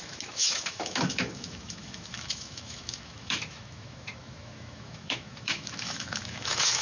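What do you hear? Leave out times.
Irregular rustling and crinkling as objects are handled, broken by several sharp clicks or knocks.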